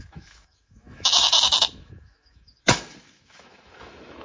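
A loud goat-like bleat lasting under a second, then about a second later a single sharp rifle shot.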